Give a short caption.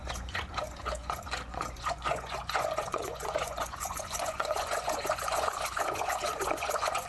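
Wooden churning stick (ravi) twirled back and forth between the palms in a pot of mango pulp (aamras), giving a fast, continuous sloshing and splashing as sugar is beaten in until it dissolves.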